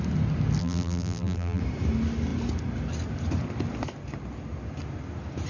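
Clear plastic packaging crinkling in short bursts as bagged cylinder-head parts are handled, over a steady low rumble.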